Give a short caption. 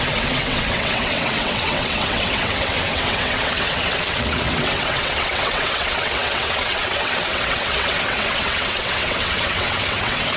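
Water pouring from a drain outfall over a concrete lip and splashing onto stones: a steady rushing splash.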